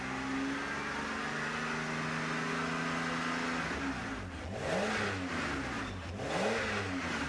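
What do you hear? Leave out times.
BMW E60 528 with a HE'ART aftermarket dual exhaust and titanium tips, running at a steady, slightly raised engine speed.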